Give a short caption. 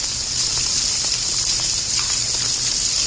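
Steady hiss of water that runs unchanged throughout.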